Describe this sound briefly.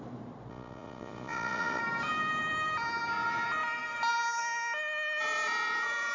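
A heavy truck's diesel engine running as it moves off, its low drone fading.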